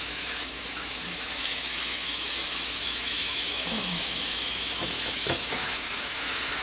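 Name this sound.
sizzling meat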